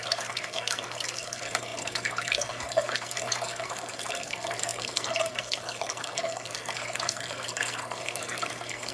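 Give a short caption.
Aquarium water trickling and bubbling steadily, with a low steady hum underneath.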